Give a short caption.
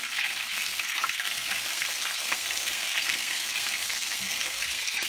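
Breaded fish fillets frying in hot oil in a skillet, a steady crackling sizzle throughout.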